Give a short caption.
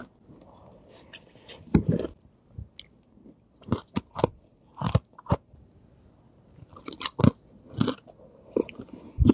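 Close-up crunching of spoonfuls of fluffy crushed ice being bitten and chewed.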